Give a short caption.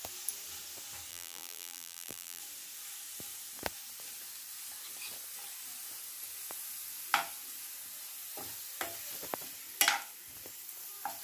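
Diced carrots and grated coconut sizzling in oil in a frying pan, stirred with a slotted metal spatula that clicks and scrapes against the pan.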